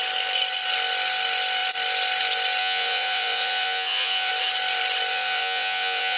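Hafco AL250G metal lathe running while the tool turns a convex cone on the end of a steel rod: a faint, steady whine.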